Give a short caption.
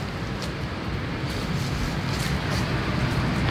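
A steady low rumble of outdoor background noise.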